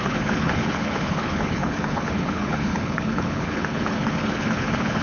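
Steady road and engine noise of a moving car, heard from inside it: a constant rumble and hiss with a low hum and scattered faint ticks.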